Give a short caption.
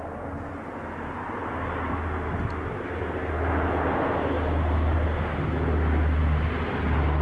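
Four turboprop engines of a C-130 Hercules running on approach, their drone growing steadily louder as the aircraft comes in low over the runway.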